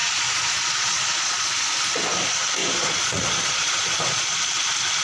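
Diced ash gourd (petha) in a sugary masala sizzling steadily in a kadhai on the stove, with a few light knocks around the middle.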